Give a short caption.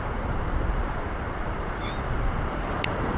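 Steady wind noise on the microphone on an open beach.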